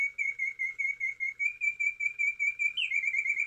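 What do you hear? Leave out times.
Mechanical singing-bird automaton: a bellows-driven multi-pitch whistle pipes a birdsong tune.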